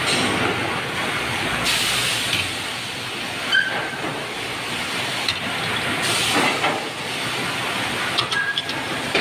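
Sawmill log carriage running on its rails, feeding a large Merbau log into a band-saw headrig to be split. A steady loud mechanical noise with surges of high hiss, and a brief high squeal about 3.5 s in and again near the end.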